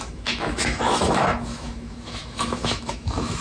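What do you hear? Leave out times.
Pages of a hardcover picture book turning and rustling as the book is handled, with soft clicks and taps.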